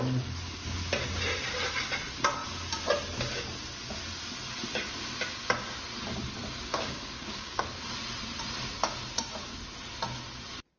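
Chopped peppers and onion sizzling in hot oil in a wok, stirred with a metal slotted spatula that scrapes and clicks against the pan again and again. The sound cuts off suddenly near the end.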